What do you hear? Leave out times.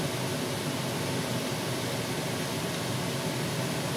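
Steady hiss with a low hum from a gas stove as vegetables cook in a wok over the lit burner.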